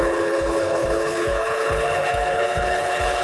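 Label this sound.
steam whistle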